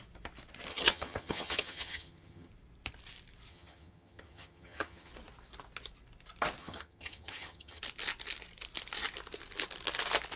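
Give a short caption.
Packaging of a 2020 Topps Tier One baseball box being torn open by hand: crinkling and tearing of wrap and a silver foil pack wrapper, in several bursts.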